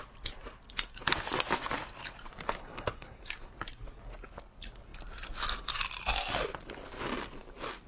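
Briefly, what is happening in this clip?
Close-up crunching and chewing of very thin, crisp yam chips, bite after bite, with irregular crackling clicks coming in louder spells.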